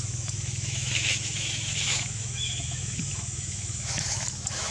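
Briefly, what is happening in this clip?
Tropical forest ambience: a steady high insect drone.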